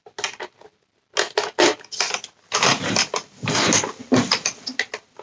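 Irregular plastic clicking and rattling as a screwdriver and the parts of a Dyson Cinetic Big Ball cyclone unit are handled during reassembly. A few sparse clicks come first, then busier clattering from about one and a half seconds in.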